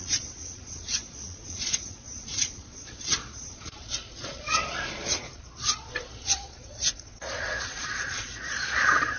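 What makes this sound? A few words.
knife cutting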